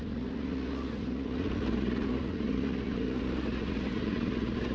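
Yamaha Ténéré 700 parallel-twin engine running at low revs through an aftermarket exhaust while the bike rides along, its pitch rising and falling gently with small throttle changes.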